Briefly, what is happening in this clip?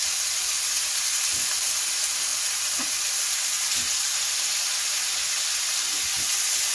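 Rolls of beef carpaccio wrapped around emmental sizzling in a hot frying pan, the sizzle growing steadily louder as the pan fills.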